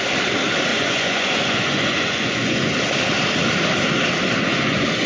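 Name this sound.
ambient noise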